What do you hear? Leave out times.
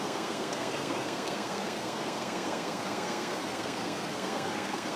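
Steady rush of a jungle stream's running water.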